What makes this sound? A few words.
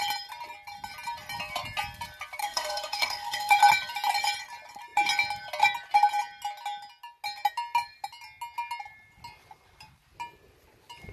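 sheep bell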